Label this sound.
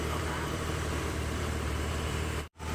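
boat engine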